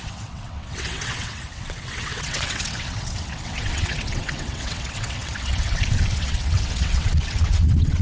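Muddy water pouring out of a tipped plastic basin and splashing onto the ground, starting about half a second in and growing louder, with strong low buffeting near the end.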